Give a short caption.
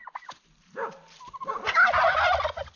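Several domestic turkey toms gobbling again and again, sounding the alarm at noises in the woods.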